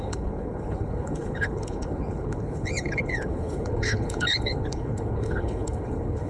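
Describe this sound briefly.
Parrots feeding at a seed feeder, rainbow lorikeets and white cockatoos, giving short scattered chirps and calls over steady low background noise.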